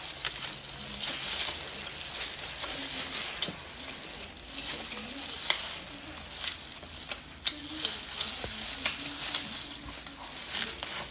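Close-up eating sounds of a chili-coated brown crab being bitten and sucked: a wet crackle with scattered small clicks.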